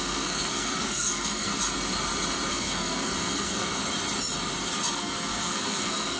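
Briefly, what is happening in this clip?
Steady mechanical noise like a motor-driven power tool running.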